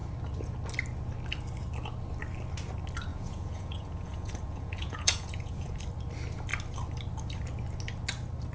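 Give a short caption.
Ice cream bars on sticks being eaten close to the microphone: scattered wet bites, lip smacks and small sharp clicks, over a steady low hum.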